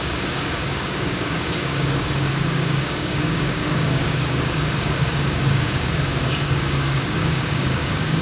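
A steady low machine hum, growing a little louder about two seconds in, over a faint hiss.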